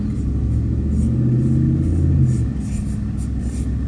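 Paintbrush bristles swishing over wooden planks in short strokes, about two or three a second, as a thin watery stain is brushed on. A low steady hum sits underneath.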